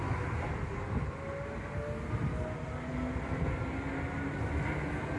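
Seibu 2000 series electric train heard from inside motor car MoHa 2155: its field-chopper-controlled traction motors and gearing whine in several tones that climb steadily in pitch as the train gathers speed. Under the whine is a constant rumble of wheels on rail.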